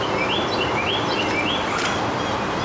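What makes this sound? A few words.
footsteps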